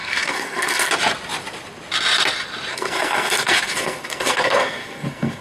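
Glock FM 78 knife blade slicing through a sheet of paper in a sharpness test, with paper rustling, about four strokes roughly a second apart.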